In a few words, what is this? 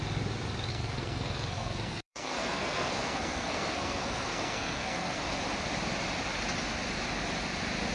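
rushing water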